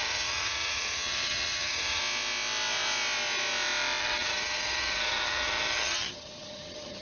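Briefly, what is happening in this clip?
Bench grinder running with an abrasive wheel while the multi-tool's handle is pressed against it, a steady rasping hiss over the motor's hum.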